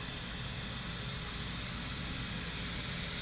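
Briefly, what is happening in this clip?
Datron M8Cube CNC mill with its high-speed spindle running: a steady high hiss over a low hum.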